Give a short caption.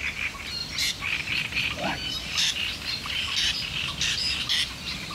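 Small birds chirping and calling continuously, many short high chirps overlapping in a steady chorus.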